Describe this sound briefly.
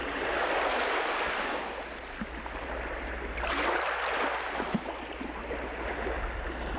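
Ocean surf.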